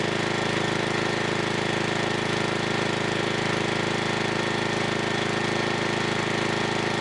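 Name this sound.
electric arc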